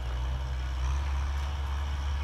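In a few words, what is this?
tractor engine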